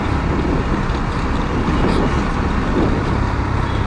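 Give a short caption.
KTM Duke's single-cylinder engine running at low city speed, mixed with wind and road noise on the bike-mounted microphone and surrounding traffic.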